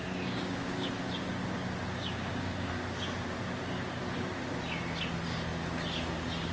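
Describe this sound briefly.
Outdoor background.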